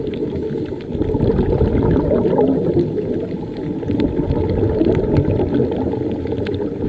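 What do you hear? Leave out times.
Underwater bubbling of a scuba diver's exhaled breath from the regulator.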